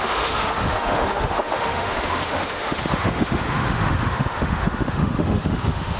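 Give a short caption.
Outdoor ambience dominated by wind buffeting the microphone in gusts.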